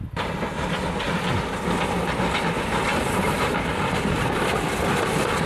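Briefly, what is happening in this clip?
1917 South Australian Railways T class steam locomotive No. 251 running past with a train, its exhaust beats and wheels clattering over the rail joints.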